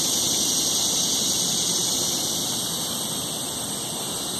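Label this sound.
insects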